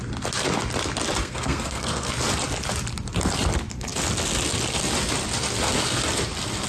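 Paper and plastic packaging crinkling and rustling as it is handled and pulled out of a cardboard box, with scattered sharp crackles.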